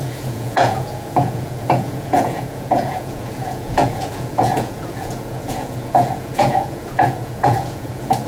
My kitchen, Reading, UK - Making dinner - Turkey Curry
I was thinking all day yesterday about everyday sounds, and had been too much on my computer all day long. To distance myself from the screen, I decided to take pleasure in making the dinner (as I often do). Standing in the kitchen I wondered how many countless times have I listened to this combination of Mark and his children chatting in the other rooms, the noise of the dishwasher, and all of the little culinary noises which result from preparing our food. This is the soundscape of my home. There is no sound I like better, the moment my key is in the door and I hear the familiar warm, woody acoustics of this place, I feel safe and happy and loved. This the soundtrack of a totally normal, completely uneventful Monday night making a curry. It is the most mundane and precious collection of little sounds I can imagine - the sound of the compost bin as I clack it open with my foot, the lovely round dings the saucepans that we bought a few years ago make when I stir in them.